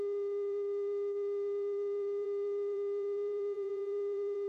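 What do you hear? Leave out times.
Steady 420 Hz broadcast test tone, the line-up tone that accompanies TV colour bars after a station signs off, with faint overtones above it.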